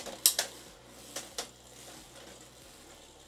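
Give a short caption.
Beyblade X spinning tops battling in a plastic stadium.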